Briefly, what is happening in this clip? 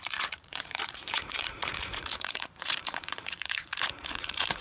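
Foil wrapper of a Pokémon TCG booster pack crinkling and tearing as it is pulled open by hand, a dense run of sharp crackles.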